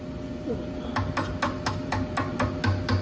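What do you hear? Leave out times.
Light hammer taps on a steel punch set against a motorcycle gas cap hinge, driving the hinge pin in. Four quick taps, a pause.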